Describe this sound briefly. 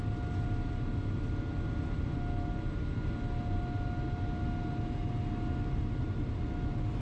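Jet airliner cabin noise: a steady, loud rumble of engine and airflow with a steady whine over it.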